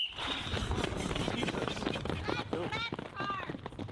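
A short high-pitched start signal sends sprinters out of their blocks. Their feet then scuff along the track, and from about two and a half seconds in people shout with calls that rise and fall in pitch.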